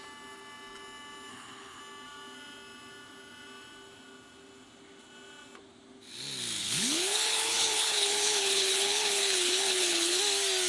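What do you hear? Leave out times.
Electric power tool working metal in a fabrication shop.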